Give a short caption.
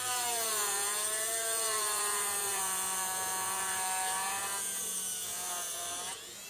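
Handheld electric power tool cutting into a plastic airbox: a few short trigger blips.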